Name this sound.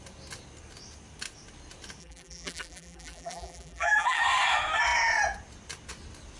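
rooster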